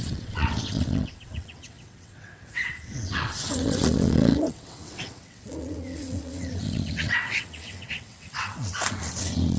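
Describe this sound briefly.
Bulldog making low, snore-like grunts and snuffles while it is rubbed, in about four bouts.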